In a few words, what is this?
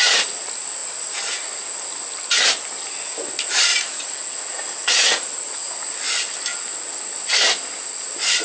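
shovel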